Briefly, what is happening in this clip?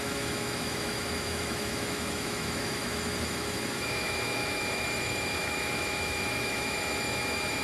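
Haas VF-9 CNC vertical machining center running a program: steady machine noise with whining tones.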